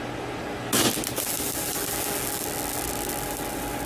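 A sudden loud bang or crash about a second in, followed by about a second of scattered crackles and clicks, over a faint steady hum.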